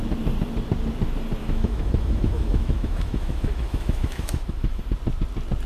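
Film soundtrack: a low, dense throbbing pulse over a deep rumble, with a held tone that fades out about one and a half seconds in.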